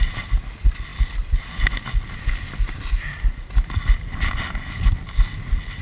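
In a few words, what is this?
skier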